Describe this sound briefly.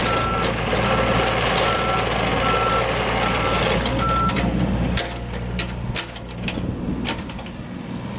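John Deere 27D compact excavator running on its diesel engine, with its travel alarm beeping at an even pace while it tracks.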